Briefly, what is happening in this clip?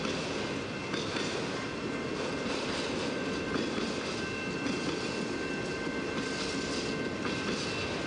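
Freight train of autorack cars rolling past at a steady speed: a continuous rumble of steel wheels on rail with irregular clicking as the wheels cross rail joints, and a steady high-pitched ring above it.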